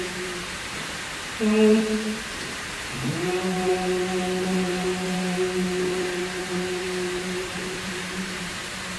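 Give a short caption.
A woman humming long, low, steady notes with her lips closed: two short notes.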